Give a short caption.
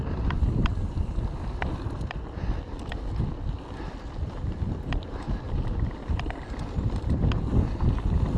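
Mountain bike riding down dirt singletrack: tyre rumble and wind on the microphone, with frequent sharp clicks and knocks as the bike rattles over bumps.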